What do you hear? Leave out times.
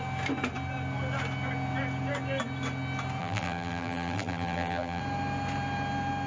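Inside the turret of an M109A6 Paladin, the vehicle's running machinery keeps up a steady hum and whine.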